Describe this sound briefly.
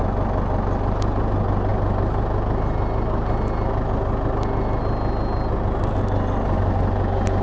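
Old forklift's engine running steadily with a low hum as the truck is driven.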